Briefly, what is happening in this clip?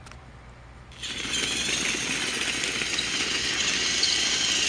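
Battery-operated Thomas the Tank Engine toy train running on plastic track.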